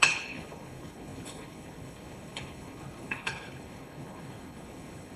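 Spoons and forks clinking against plates as two people eat: one sharp clink just after the start, then four lighter ones spread over the next few seconds.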